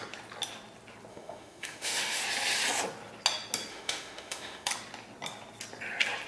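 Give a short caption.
Chopsticks clicking and scraping against a ceramic bowl while someone eats from it.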